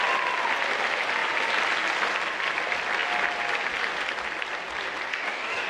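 Audience applauding, the clapping gradually dying down near the end.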